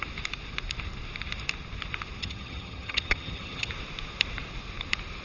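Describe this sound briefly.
Heavy storm surf churning and breaking against rocks, mixed with wind on the microphone and many sharp ticks of rain and spray striking the GoPro's waterproof housing.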